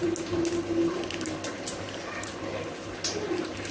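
Milk poured in a thin stream into a bowl of blended fruit mixture: faint liquid trickling and squishing, with a few soft clicks.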